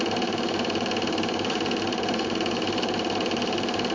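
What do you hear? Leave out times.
Film projector running: a steady mechanical whir and hum that never changes.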